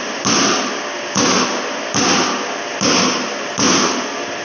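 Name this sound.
basketball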